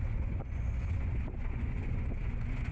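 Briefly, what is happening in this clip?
Steady low rumble of a moving vehicle heard from inside the cabin, with wind noise on the microphone and a few light knocks.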